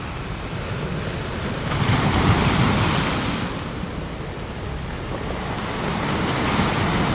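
Ocean surf: waves washing in as a steady hiss that swells about one and a half seconds in and again near the end.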